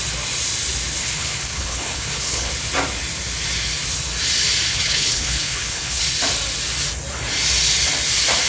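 Gravity-feed airbrush spraying green paint over a white base coat: a steady hiss of air and atomised paint from the nozzle over a low hum. The hiss grows a little louder about halfway through and again near the end.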